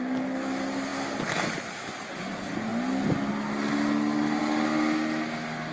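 Speedboat engine running at high speed, its pitch rising twice and then holding steady, with wind on the microphone.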